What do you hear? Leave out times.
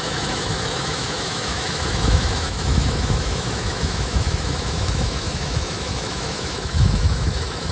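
Steady rush of water spilling over a small stone ledge in a stream, with occasional low rumbles in the background.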